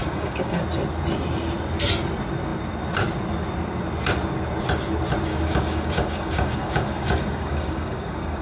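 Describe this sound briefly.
Knife chopping food on a cutting board: irregular sharp knocks, some spaced out and some in quick runs of a few strokes.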